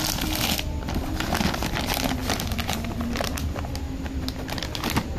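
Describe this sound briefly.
Plastic packaging crinkling and rustling in irregular crackles as hands unwrap a parcel: a plastic mailer sheet, textured black wrapping and a frosted plastic drawstring bag.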